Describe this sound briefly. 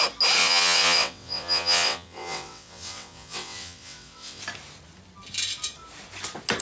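Tools working the fasteners of a dirt bike's metal shipping cage.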